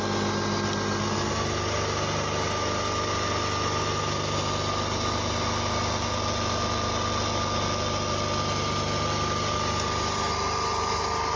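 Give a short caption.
Nespresso Vertuo Plus coffee machine running a brew cycle.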